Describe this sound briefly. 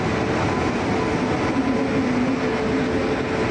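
Indian Railways electric locomotive and the parcel vans behind it passing close by as the express train arrives at the platform: a steady rumble of wheels on rail with a steady hum running under it.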